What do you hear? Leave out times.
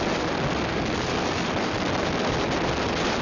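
Strong wind blasting across the microphone over the rush of sea water, as a sailboat drives through rough, whitecapped waves.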